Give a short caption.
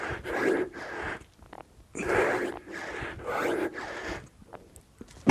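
A man breathing hard from exertion.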